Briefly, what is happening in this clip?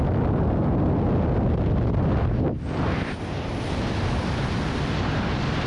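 Freefall wind rushing over a skydiver's body-mounted camera: loud, steady wind noise on the microphone.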